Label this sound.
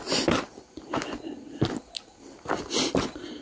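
footsteps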